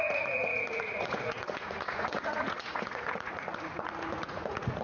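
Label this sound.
whistle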